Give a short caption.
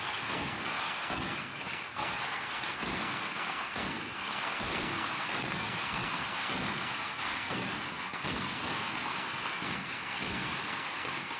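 Firecrackers going off in rapid, unbroken succession.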